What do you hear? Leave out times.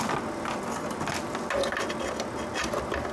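Handling noise at a workbench: scattered light clicks and knocks as power-supply cables and a plug are handled and a small mixing console's controls are touched.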